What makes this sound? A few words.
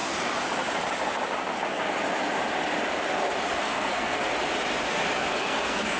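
steam train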